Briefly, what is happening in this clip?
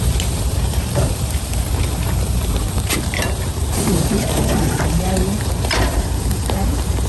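Meat sizzling on a charcoal grill: a steady sizzle with scattered sharp pops and crackles as fat burns on the hot coals.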